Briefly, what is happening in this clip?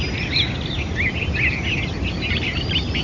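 Many small birds chirping at once: a dense, unbroken chatter of short high notes overlapping one another, over a steady low background rumble.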